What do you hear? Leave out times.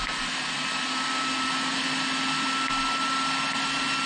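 Small cooling fan of a brushless RC car ESC running steadily, a soft whir with a faint high whine, and a few faint clicks.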